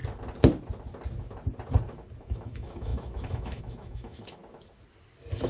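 Small wire cutters snipping and scraping through heat-shrink tubing over a cable's wires, with sharp clicks about three-quarters of a second and one and a half seconds in, amid rustling as the cable is handled.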